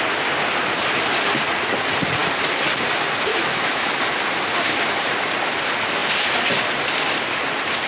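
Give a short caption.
Steady hiss of rain falling, mixed with a pan of snails in coconut milk bubbling at a hard boil.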